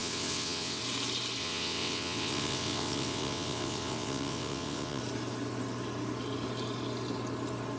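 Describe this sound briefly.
Chicken broth pouring in a steady stream from a carton into a hot pot coated with bacon drippings, splashing and sizzling as it hits the hot metal, over a steady low hum.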